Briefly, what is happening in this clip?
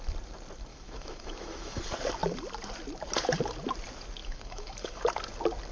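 Water sloshing and lightly splashing in an ice-fishing hole as a hand works in the slushy water.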